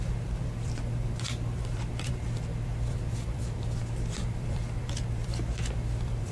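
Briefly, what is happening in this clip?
Trading cards being flipped through by hand: scattered light clicks and taps as cards slip off the stack and are laid down, over a steady low hum.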